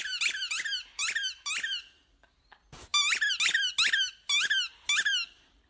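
A squeaky tennis-ball toy squeezed over and over in a boxer dog's jaws as it chews. The squeaks come quickly, about three or four a second, and each one falls in pitch. They come in two runs with a short pause about two seconds in.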